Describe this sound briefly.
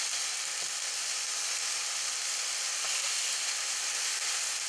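Thick tomato slices sizzling in a hot, dry non-stick pan with no oil as their surface juice boils off.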